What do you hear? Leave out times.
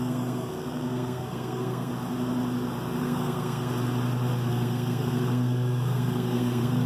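Scag Tiger Cat II zero-turn mower running steadily while mowing, its engine hum growing louder as it drives closer.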